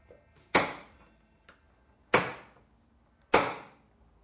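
A bench chisel struck five times with a mallet, about a second apart, each blow a sharp knock with a brief ringing tail, as it chops vertical stop cuts into the waste of a hand-cut groove in a wooden board.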